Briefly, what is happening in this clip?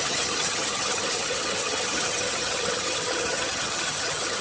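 Horizontal band sawmill running, its band blade cutting lengthwise through a large log: a steady mechanical hiss.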